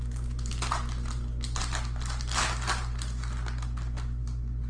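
Foil wrapper of a Panini Revolution basketball card pack being torn open and crinkled, crackling loudest between about a half and two and a half seconds in, over a steady low hum.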